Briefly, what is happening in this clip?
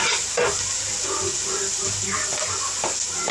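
Garlic, onion and ginger sizzling in oil in a non-stick pot while a spatula stirs and scrapes them in quick strokes.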